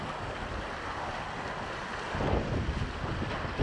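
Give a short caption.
Whitewater rapids rushing around a kayak as it runs down through them, with wind buffeting the microphone.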